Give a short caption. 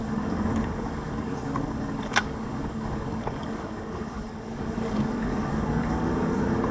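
Boat's outboard engine idling steadily at low speed.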